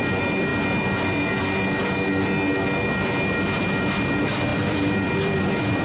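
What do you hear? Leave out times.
Empty welded-rail train flatcars rolling past close by: a steady loud rush and clatter of wheels on rail, with a thin high whine held throughout.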